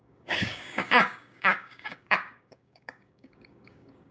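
A person's short, laugh-like vocal sounds in a few bursts in the first half, followed by a couple of faint clicks and low room noise.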